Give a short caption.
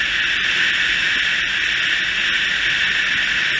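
Steady wind rush on the microphone of a Yamaha YBR125 motorcycle riding at speed, with the bike's single-cylinder engine faint underneath.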